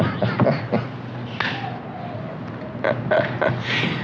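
A man chuckling in short breathy bursts that die away about a second in, then another brief chuckle near the end.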